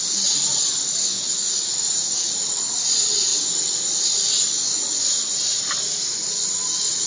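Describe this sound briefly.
Airbrush hissing steadily with compressed air as it sprays paint onto poster board.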